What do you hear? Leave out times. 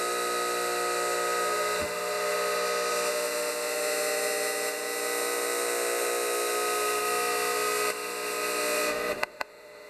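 Rancilio Silvia espresso machine's vibratory pump running during an espresso shot.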